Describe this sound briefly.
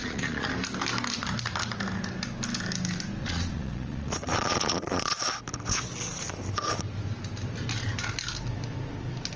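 Aerosol can of black spray paint sprayed onto the scissors in many short hissing bursts, over a steady low background hum.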